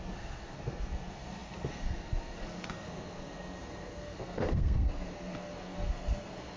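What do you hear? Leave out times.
Books being pulled from a shelf and handled.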